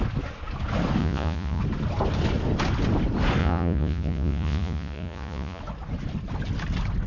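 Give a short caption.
Wind buffeting the microphone over the wash of the sea around an outrigger boat: a steady, rumbling rush that swells and eases.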